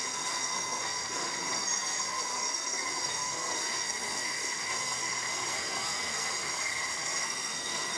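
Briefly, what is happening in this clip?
Southeastern Electrostar electric trains running through the station, with a steady, high-pitched squeal of several tones that holds for most of the time.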